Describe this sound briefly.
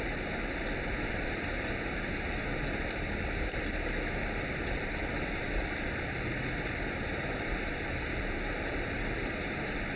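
Steady, even rushing hiss of room and microphone background noise.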